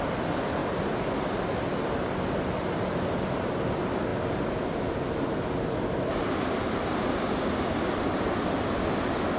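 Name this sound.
ocean waves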